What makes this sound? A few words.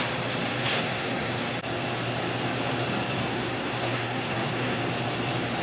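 vacuum pump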